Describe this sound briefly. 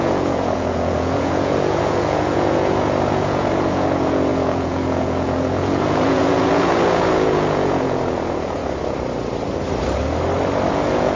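Airboat's engine and propeller running loud under way, the engine speed rising and falling several times as the throttle is opened and eased.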